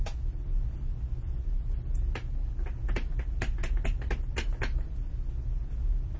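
A dozen or so sharp taps and clicks, thickest from about three to five seconds in: a clear acrylic stamp block being tapped onto a black ink pad to ink a rubber stamp.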